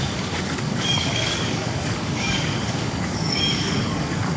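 Baby macaque giving several high-pitched squealing cries about a second apart, each rising and then falling. These are distress cries as it struggles to pull free of an adult that holds it by the arm.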